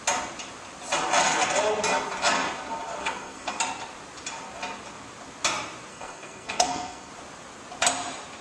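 Metal clinks and taps as a draw bolt is fitted through a metal truss and the TV mount body: several sharp clinks spread out, some with a brief ring.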